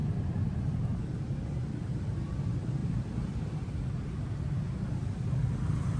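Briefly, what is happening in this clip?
Steady low rumble of outdoor background noise.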